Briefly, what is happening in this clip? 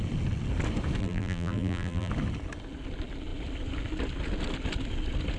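Mountain bike riding fast over rocky trail: wind buffeting the microphone in a steady low rumble, with the bike's frame, chain and parts rattling and knocking over the rocks in scattered clicks.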